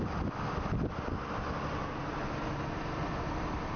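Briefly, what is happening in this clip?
Steady road and engine noise heard from inside a moving vehicle at highway speed, with a low hum under the rush of tyres and wind.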